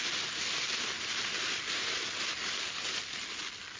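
Thin clear plastic bag crinkling and rustling continuously as it is handled with a bird carcass inside.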